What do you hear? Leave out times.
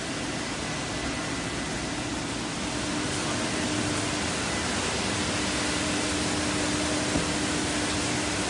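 Plastic agglomerator plant running.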